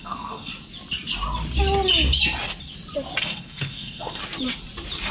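Chickens clucking, with a louder pitched call about two seconds in.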